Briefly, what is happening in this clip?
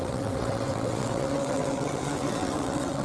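Amtrak Piedmont passenger train pulling out and passing close by: the coaches roll over the rails with a dense steady noise over a steady diesel hum.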